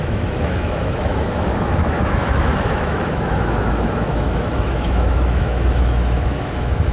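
Outdoor city ambience: wind rumbling on the microphone over a steady wash of distant traffic.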